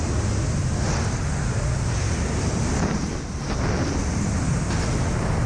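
Loud, steady rush of freefall wind buffeting the camera's microphone during a tandem skydive.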